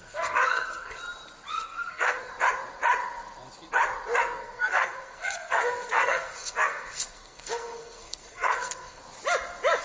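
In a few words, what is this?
dog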